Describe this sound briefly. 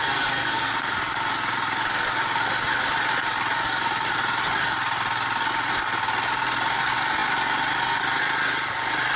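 Royal Enfield Himalayan's single-cylinder engine running steadily as the motorcycle climbs a rough dirt track, slowly getting louder.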